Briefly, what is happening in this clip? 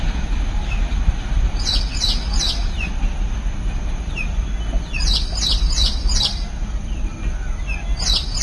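A bird calling.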